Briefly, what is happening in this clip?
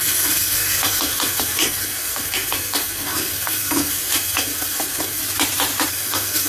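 Chopped tomatoes, green chillies and spices sizzling in hot oil in a frying pan while a metal spatula stirs and presses them.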